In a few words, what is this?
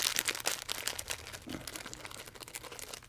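snack wrapper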